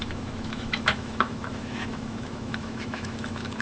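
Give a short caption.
Irregular small plastic clicks and taps as the LED flasher relay is slid onto its rubber-mounted clip and the plastic headlight cowl is handled, over a faint steady hum.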